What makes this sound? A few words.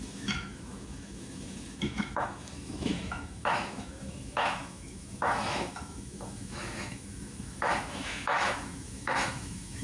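pan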